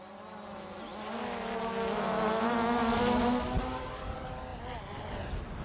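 Quadcopter drone flying fast over the microphone: a buzzing propeller hum that grows louder, peaks about halfway through, then falls away.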